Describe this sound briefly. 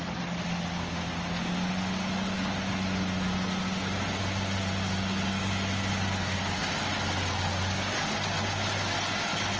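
Kubota tracked combine harvester running while it cuts rice.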